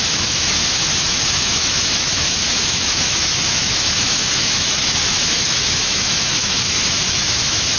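Steady low hiss of background noise: room tone on an open microphone, with no distinct sounds.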